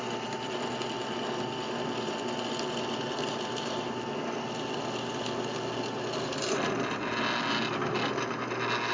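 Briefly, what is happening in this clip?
Benchtop drill press running steadily with a constant motor hum, its bit boring into a turned cedar hummingbird house.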